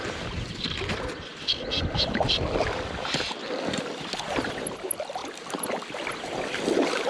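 Shallow river water sloshing and lapping close by as a wading angler plays a hooked rainbow trout, with short splashes, ticks and the rustle of fly line being stripped in by hand.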